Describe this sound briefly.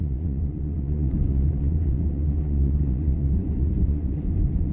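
Jet airliner cabin noise on the landing roll just after touchdown, heard over the wing with the spoilers deployed: a loud, steady low rumble of engines, airflow and wheels on the runway.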